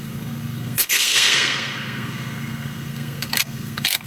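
A single suppressed rifle shot from a Savage 110 bolt-action in .308 Winchester with a Rugged 30-cal suppressor: a sharp report about a second in whose tail fades over about a second. A few sharp clicks near the end as the bolt is worked and the spent case ejected, over a steady low hum.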